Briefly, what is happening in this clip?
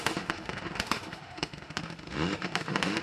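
Mitsubishi Lancer Evo VI Group A rally car's turbocharged four-cylinder engine being blipped in short revs again and again, with many sharp exhaust bangs and crackles between them.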